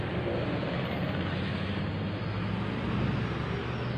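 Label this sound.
road traffic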